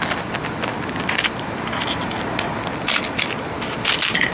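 Small scissors snipping through dry puffed snack pieces: a series of short, crisp cuts and clicks, the loudest cluster near the end.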